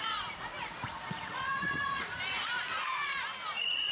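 Several children's high voices shouting and calling over one another during a youth football game, with one longer held call about halfway through.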